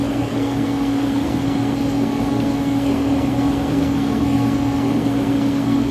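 Steady machine hum with a fan-like hiss, from the Haas CNC lathe standing powered up with its spindle stopped.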